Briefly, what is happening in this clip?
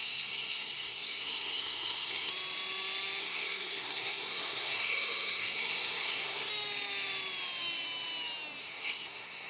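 Small DC motor hand drill with a metal chuck running with a steady whine.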